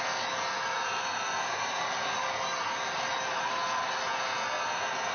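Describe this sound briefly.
Hand-held electric dryer blowing steadily on the canvas, a constant hiss with a steady motor whine, drying fresh acrylic paint.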